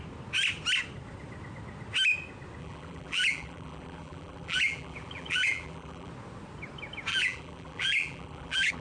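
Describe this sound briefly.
Blue-faced honeyeater calling.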